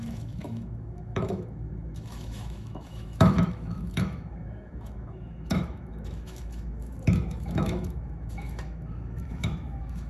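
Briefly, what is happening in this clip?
Fried dumplings set down one by one on a ceramic plate: a string of irregular light knocks and clatters against the plate.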